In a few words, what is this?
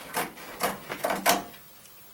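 printer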